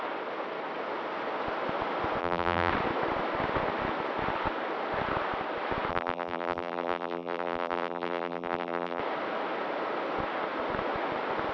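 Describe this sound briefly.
Air rushing over the onboard camera's microphone of a Volantex Ranger 1600 RC plane in flight, with a faint steady whine from its electric motor and propeller.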